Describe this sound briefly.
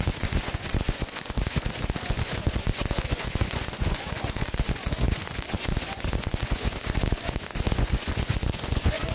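Many fireworks held up on long poles going off together: a dense, continuous crackle of small pops over a steady hiss of sparks.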